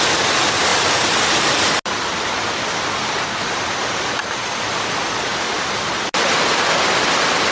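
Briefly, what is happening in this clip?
Tall waterfall cascading over rock: a steady, loud rush of falling water.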